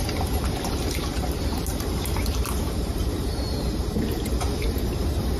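Coconut milk trickling in a thin stream from a can into a pot of beans and rice, with faint dripping and small ticks over a low steady hum.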